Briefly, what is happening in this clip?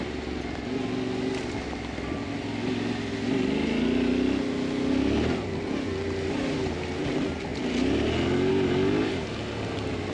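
Adventure motorcycle's engine running under way on a dirt track, its pitch rising and falling again and again as the throttle is opened and closed through the gears.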